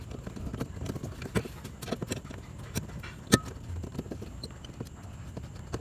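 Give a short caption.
Scattered clicks and light rattles of hands unclipping plastic parts behind a car's headlight housing, working loose the dust cover and H4 halogen bulb.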